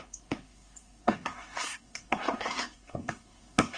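Metal spoon stirring thick sour cream and condensed milk cream in a plastic mixing bowl: irregular scraping strokes with light clicks of the spoon against the bowl's side. It is being folded by hand, not whipped, so the sour cream won't turn runny.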